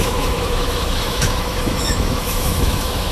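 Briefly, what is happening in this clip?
A heavy forklift's engine running under load as it moves a large boat, with a steady low rumble and a steady whine.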